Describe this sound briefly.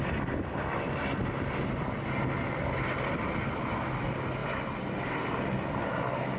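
Two Eurocopter EC135 police helicopters flying overhead together.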